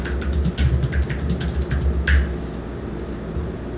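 Typing on a computer keyboard: a quick run of keystrokes for about two and a half seconds, then it stops.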